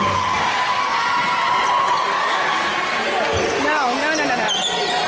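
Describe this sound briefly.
Basketball game sounds in a reverberant school gym: a steady din of spectators shouting and calling out, with a basketball bouncing.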